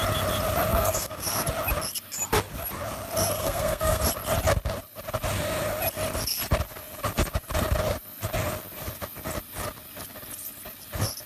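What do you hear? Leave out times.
Ultrasonic dental scaler working along a dog's teeth during a cleaning.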